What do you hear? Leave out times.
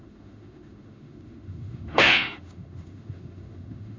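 Outdoor riverside ambience: a steady low rumble with trickling water.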